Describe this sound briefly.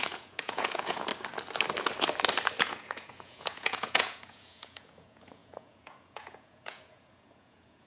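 Brown paper shopping bag crinkling and rustling as a cat squirms and crawls around inside it.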